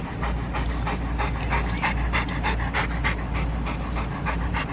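Chocolate Labrador retriever panting quickly with an open mouth, about three to four breaths a second, over a steady low rumble.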